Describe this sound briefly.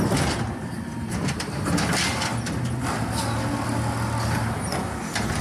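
Autocar ACX natural-gas refuse truck with an automated side-loading arm emptying curbside recycling carts: the engine runs steadily, rising briefly in revs as the arm works, under repeated bangs and sharp air hisses.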